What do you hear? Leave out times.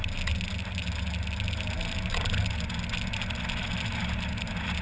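Mazda MX-5 Miata's four-cylinder engine running while the car drives with the top down. It is a steady low drone mixed with road and wind noise from the open cockpit.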